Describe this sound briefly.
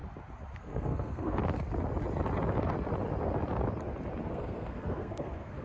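Road traffic noise mixed with wind on the microphone.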